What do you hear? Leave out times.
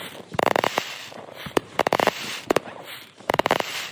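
Fireworks display.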